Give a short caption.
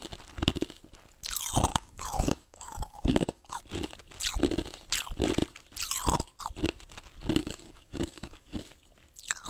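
A person biting and chewing ice right at the microphone.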